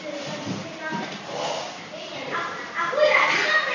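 Children's voices calling and chattering in a large room, loudest near the end.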